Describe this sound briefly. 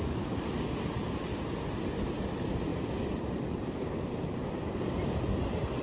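Pacific surf breaking and washing up over a pebble beach.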